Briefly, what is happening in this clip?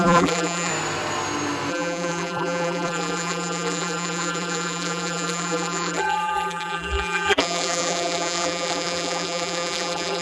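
Woodworking machines running and cutting hardwood in a string of short clips, starting with a benchtop jointer surfacing a glued-up leg blank.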